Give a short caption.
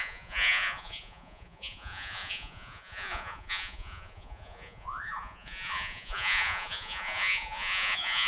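Parrots squawking.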